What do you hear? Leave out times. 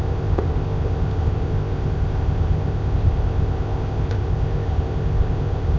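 Steady hum and rumble of an induction cooktop running under a pot at the boil, with a thin steady whine over it. A few light clinks of a stainless ladle against the pot as the foam is skimmed.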